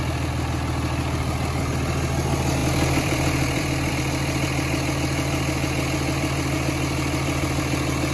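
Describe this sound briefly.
A third-generation Dodge Ram's turbo-diesel engine starts: a short crank.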